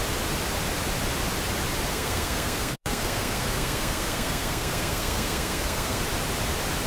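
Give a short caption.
Pink noise test signal for checking stereo speakers.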